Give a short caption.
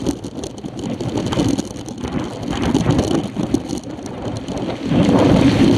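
Mountain bike ridden over a dirt road, heard from a camera mounted on its handlebars: tyre noise and the bike and mount rattling over the bumps.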